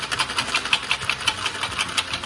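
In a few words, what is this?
cocktail shaker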